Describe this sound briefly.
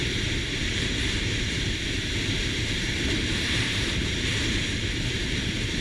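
SYM GTS 250 single-cylinder scooter cruising at steady road speed: a constant rush of wind over the mounted camera's microphone mixed with the engine's drone, with no change in speed.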